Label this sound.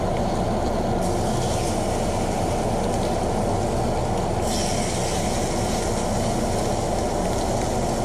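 sizzling chicken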